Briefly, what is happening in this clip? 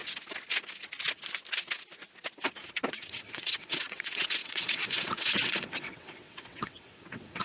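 Handling noise from a glue-up of mahogany boards: sharp knocks and clicks as the boards are set down and moved, with paper sheets rustling and crinkling under them.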